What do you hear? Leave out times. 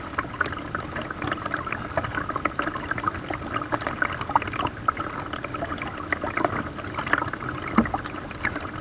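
Lake water lapping and splashing against the hull of a small paddle boat: a steady run of small splashes with no let-up.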